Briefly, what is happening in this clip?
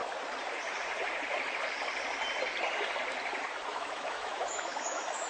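A steady rushing hiss.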